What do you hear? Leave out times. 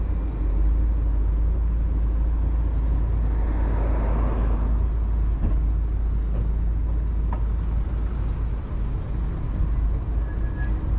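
Road traffic noise: car engines running and idling around a slow-moving e-bike, under a constant low rumble.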